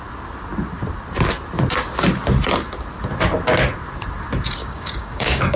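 Hands handling a glossy paper toy leaflet and small plastic toy pieces on a tabletop: irregular paper rustles and crinkles mixed with light clicks of plastic parts, from about half a second in.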